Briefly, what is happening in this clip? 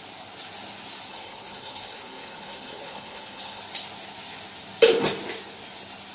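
Onion and tomato masala sizzling steadily in oil in a kadai on a gas stove.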